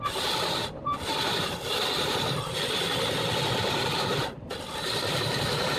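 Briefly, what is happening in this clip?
A steel turning tool cutting into a large log spinning on a wood lathe, a rough hissing scrape that comes in repeated passes.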